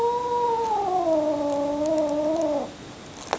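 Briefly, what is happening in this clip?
Kitten meowing.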